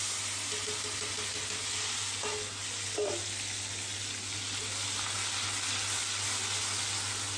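Spice paste of chilli and coriander seeds frying in hot oil in a stainless steel wok: a loud, steady sizzle as it is stirred with a spoon, with a few brief knocks a little under three seconds in.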